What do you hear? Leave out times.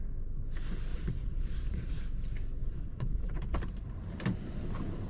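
Steady low hum of a parked car, heard from inside the cabin.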